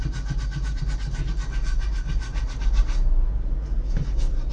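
Rapid back-and-forth scraping of an abrasive against the aluminium-to-copper refrigerator tube joint, cleaning the metal so the solder will bond. The strokes come quickly and evenly, ease off briefly a little past the middle, then resume.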